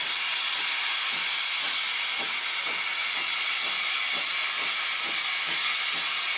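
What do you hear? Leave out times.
Hunslet 0-6-0 saddle-tank steam locomotive starting its train.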